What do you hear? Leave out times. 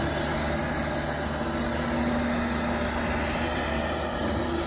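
Cat 308 mini excavator's diesel engine running steadily under load as the machine crawls on its tracks up a sand bank, with a few sharp clanks along the way.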